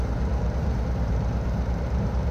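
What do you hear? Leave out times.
Mobile crane's diesel engine running steadily at an even speed, a deep continuous drone with no change in pitch.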